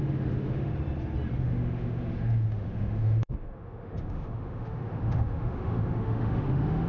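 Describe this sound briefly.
Steady low rumble of road and engine noise inside a moving car's cabin.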